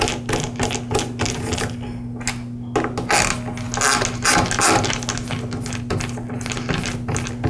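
Screwdriver turning out the screws of a metal cord clamp in a plastic switch housing: a run of quick small clicks, with a few louder clicks about halfway through.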